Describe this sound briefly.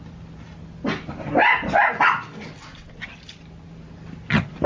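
Dogs barking at a squirrel outside.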